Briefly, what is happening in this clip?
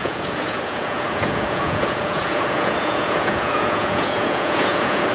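Amtrak Superliner bilevel passenger cars rolling past along a station platform on arrival, a steady rumble and clatter of wheels on rail.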